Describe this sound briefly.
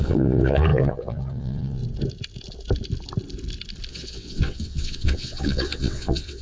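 Muffled underwater water noise: water swishing and gurgling past the camera.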